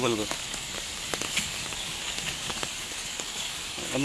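Rain falling: an even hiss with a few sharp taps scattered through it.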